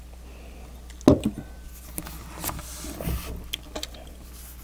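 A person sipping and tasting bourbon, with one sharp knock about a second in, then faint clicks and quiet mouth sounds.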